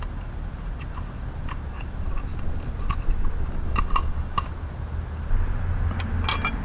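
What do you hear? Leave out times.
Scattered sharp clicks and taps of a plastic trailer-hitch wiring socket and its wires being handled.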